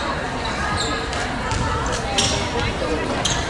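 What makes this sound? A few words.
volleyball game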